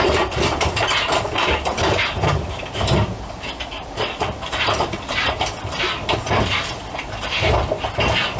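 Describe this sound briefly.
Irregular metallic clanks, knocks and scrapes of hand tools and car parts being worked under a car, with a few louder clusters of knocks spread through.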